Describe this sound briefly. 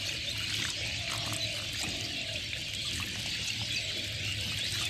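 Water pouring and trickling steadily through a fishing net trap.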